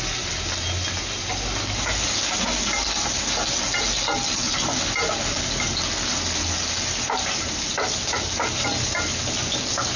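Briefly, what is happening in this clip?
Oil sizzling in a non-stick frying pan as nut pieces fry, with a wooden spatula tapping and scraping against the pan as they are stirred.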